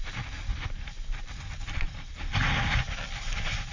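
Footsteps and rustling of tall dry grass as a person walks through it, with a low rumble on the body-worn microphone; a louder brush of grass comes a little past halfway.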